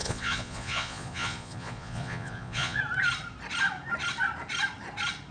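An animal's rapid, rhythmic sounds: short hissy pulses about two to three a second, some with a faint squeaky tone.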